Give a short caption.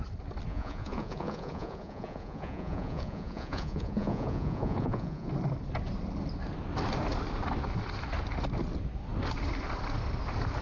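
Mountain bike rolling downhill at speed: air rushing over the action camera's microphone, tyres running over dirt and a wooden boardwalk, with scattered clicks and rattles from the bike. It grows louder as the bike speeds up.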